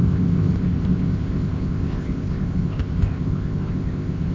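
Cabin noise of a Boeing 737-700 on final approach with flaps extended: a steady low roar of engines and airflow heard from inside the passenger cabin.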